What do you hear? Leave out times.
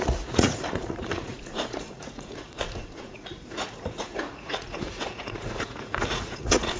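Two people eating rice and beef sambal by hand close to the microphone: wet chewing with many irregular mouth clicks and smacks.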